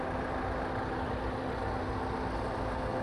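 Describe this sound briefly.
Maruti Swift petrol engine idling with its freshly replaced AC compressor engaged and the radiator fan running, while the AC system is charged with refrigerant gas. The sound is a steady mechanical running noise with a low hum.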